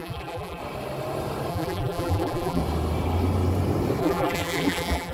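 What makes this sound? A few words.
vehicle engine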